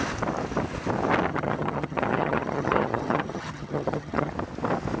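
Strong gusting wind buffeting the microphone: a loud, uneven rumble that surges again and again.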